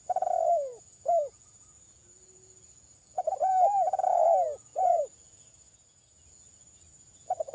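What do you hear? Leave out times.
Spotted dove (tekukur) cooing.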